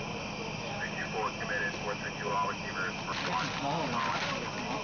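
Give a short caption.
Police scanner radio: a steady hiss with short, tinny bursts of unclear radio voice traffic.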